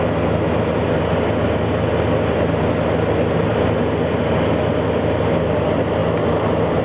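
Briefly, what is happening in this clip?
Steady drone inside the cockpit of a Saab 340 on final approach: its twin turboprop engines and propellers running with several steady low tones over an even noise.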